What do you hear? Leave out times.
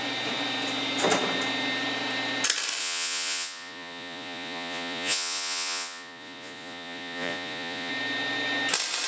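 MIG welder arc welding steel in a series of bursts.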